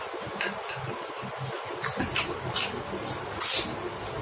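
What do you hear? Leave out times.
Close-up eating sounds of a man eating fried instant noodles: wet chewing and mouth clicks with light taps of chopsticks and spoon on a plate.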